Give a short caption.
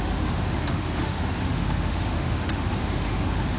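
Steady low hum of a car running, heard inside the cabin, with a turn-signal indicator ticking and a few sharp clicks as the turn-signal stalk is handled.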